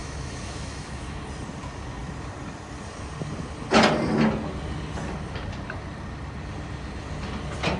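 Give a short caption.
Sumitomo SH200-5 hydraulic excavator running while its boom, arm and bucket are worked, with a handful of sharp clunks.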